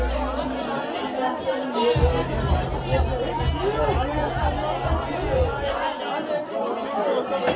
Das große Blabla Teil 2
randomly passed student party, entered and got drunk. the ever amplified volume of sounds having to surpass each other will definitely end up in terrible humanoid noise.